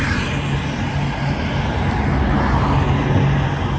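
Wind buffeting the microphone as a steady, uneven low rumble, over a faint steady low hum.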